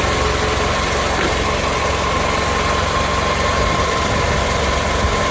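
Toyota Camry ACV36R's 2.4-litre four-cylinder engine idling steadily, heard up close in the open engine bay. A faint steady whine sits over it, and there is a single light click about a second in.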